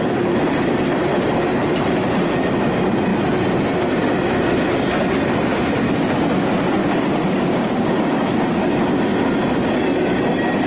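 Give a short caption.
Freight train gondola cars rolling past close by: a loud, steady run of steel wheels on the rails that does not let up.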